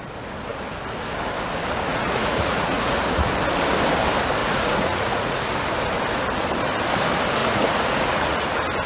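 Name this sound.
waves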